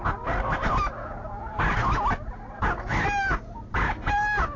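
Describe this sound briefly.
Chickens clucking and cackling, a continuous run of short, repeated calls.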